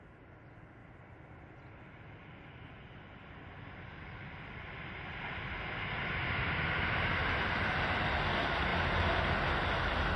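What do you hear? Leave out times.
Diesel limited express train passing at speed.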